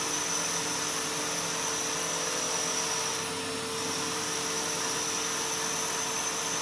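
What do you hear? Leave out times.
Metal clinks as the drill chuck is worked on the sanding drum's shaft.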